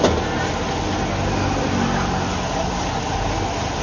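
Gas wok burner running with a steady rush under a wok while noodles are stir-fried, with one sharp clank of the metal ladle against the wok just after the start.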